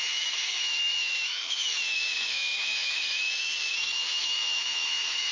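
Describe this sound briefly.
Angle grinder running steadily under load, its disc grinding the paint off a metal surface with a high whine that wavers slightly in pitch.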